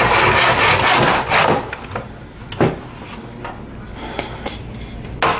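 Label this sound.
hand saw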